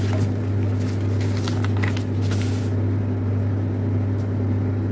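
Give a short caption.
A steady low mechanical hum, with now and then short soft rustles of paper being folded and creased by hand.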